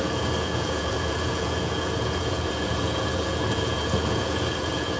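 A steady mechanical hum with a few faint, fixed whining tones above it, unchanging throughout.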